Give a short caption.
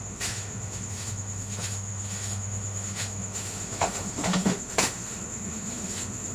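A steady high-pitched insect trill, with a low steady hum beneath it and a few faint clicks.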